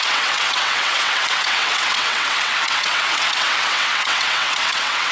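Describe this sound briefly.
Model railway flat wagons (JNR Chiki 7000) rolling along the track: a steady rolling hiss with irregular light clicks from the wheels running over the rails.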